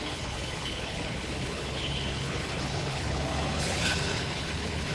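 A steady low rumble, with a brief faint click about three and a half seconds in.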